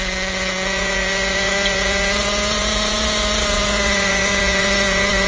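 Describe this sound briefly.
Nitro glow engine of a Kyosho Inferno Neo ST 3.0 RTR truggy idling steadily.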